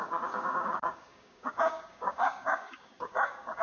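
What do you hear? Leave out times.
Howler monkeys roaring.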